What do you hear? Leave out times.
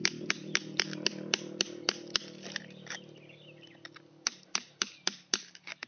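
A thin metal bar striking rock and packed soil around a stone set in the ground, chipping it loose.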